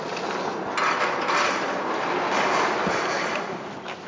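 Metal hardware rattling and grinding in a sustained, noisy run that swells about a second in and eases off near the end, like a metal gate or shutter mechanism in motion.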